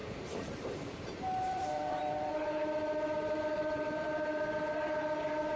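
Train horn sounding one long, steady multi-tone blast that starts about one and a half seconds in and lasts about four seconds, then cuts off. Under it runs the rumble and clatter of a moving electric local train, heard from on board.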